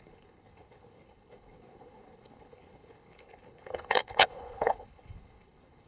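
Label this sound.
lava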